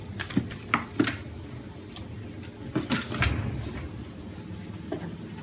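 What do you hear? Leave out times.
Kitten scrabbling at and bumping into a cardboard box.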